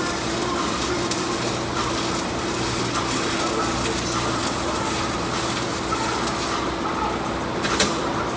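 Arc welding a steel plate onto a dump truck bed: the welding arc crackling steadily over a steady hum. The crackle's hiss thins about six and a half seconds in, and a sharp knock comes about a second later.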